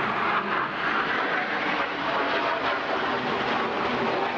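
A steady roar of distant engine noise, like highway traffic or an aircraft, loud and unbroken.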